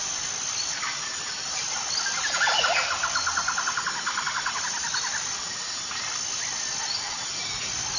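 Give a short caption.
Rainforest ambience: a steady, high-pitched insect drone in regular pulses, with birds trilling over and over.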